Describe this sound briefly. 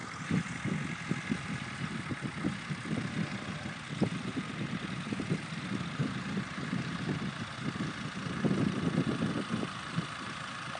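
Land Rover 90's engine running as it pulls a plough.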